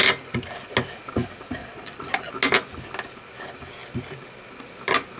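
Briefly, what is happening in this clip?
Irregular light clicks and taps of a rolling pin and hands working soft bread dough on a kitchen countertop, with a few louder knocks.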